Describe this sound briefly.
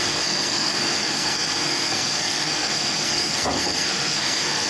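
Large vertical bandsaw running with a steady, loud high whine as a log is pushed through the blade and sawn.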